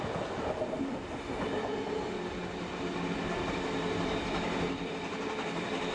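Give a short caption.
Carriages of a heritage train hauled by steam locomotive 3801 running along the line, heard from an open carriage window: a steady, loud rumble of wheels on rail with clickety-clack over the rail joints.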